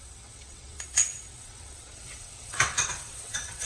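Metal spoon stirring a thick spiced gravy in a stainless steel saucepan, with sharp clinks of the spoon against the pan: one about a second in and several in quick succession near the end.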